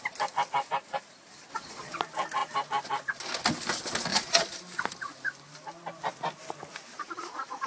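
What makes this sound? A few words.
chicken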